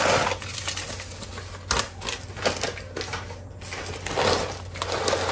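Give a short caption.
Dry boxed stuffing mix poured and shaken from a bag into a slow cooker, the crumbs falling in a quick stream of small dry clicks.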